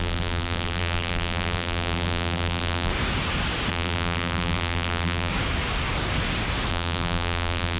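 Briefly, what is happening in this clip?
Loud, steady rush of wind hitting the microphone in high-speed flight.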